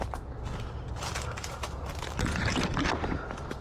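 Footsteps crunching through patchy snow and dry leaf litter, with irregular sharp cracks and rustles of twigs and brush. A louder crack comes a little past halfway.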